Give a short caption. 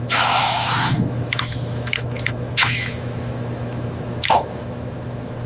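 Pneumatic grease gun.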